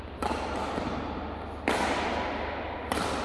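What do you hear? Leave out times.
Badminton rackets striking the shuttlecock back and forth in a doubles rally.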